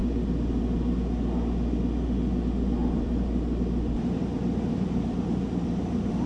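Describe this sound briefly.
A steady mechanical drone, like an engine running.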